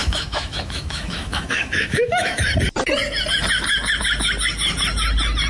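A person laughing, over a steady rapid ticking.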